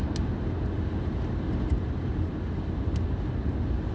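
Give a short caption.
Steady low rumble of a car driving along at an even pace: engine and tyre noise on the road surface.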